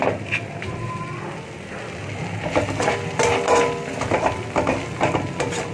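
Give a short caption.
A flat spatula scraping and knocking against a kadai as a thick spice-paste stuffing is stir-fried down, with a light sizzle under the clatter.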